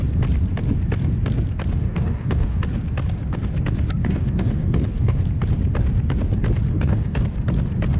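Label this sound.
footsteps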